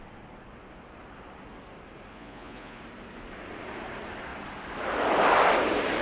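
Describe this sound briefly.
Jet airliner engines.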